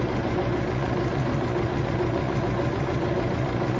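Tractor engine running steadily at a low, even hum, heard from inside the cab.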